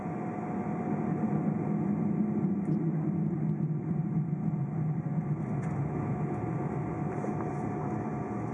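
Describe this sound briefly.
Cabin noise of a Boeing 777-200 taxiing, heard from a window seat over the wing: a steady engine hum with a steady whine on top.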